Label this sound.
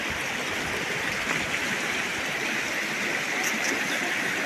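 river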